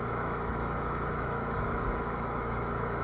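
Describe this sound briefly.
Cub Cadet garden tractor's engine running at a steady speed, with no change in pitch or level.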